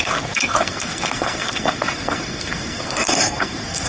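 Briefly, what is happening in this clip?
Close crunchy biting and chewing of raw vegetables, with many irregular crisp snaps and crunches and a few louder bursts.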